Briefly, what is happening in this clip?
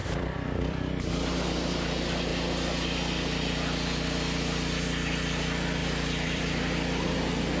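Gas pressure washer at work: its Briggs & Stratton engine running steadily under the hiss of a high-pressure water jet from a 15-degree yellow nozzle.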